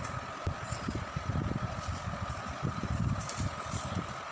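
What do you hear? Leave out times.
Soft scraping and thudding of cooked biryani rice being scooped onto a steel plate and worked by hand, irregular and uneven, over a steady high hum.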